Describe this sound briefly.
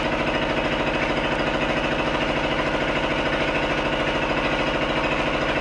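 An engine running steadily and loudly with a fast, even knocking pulse.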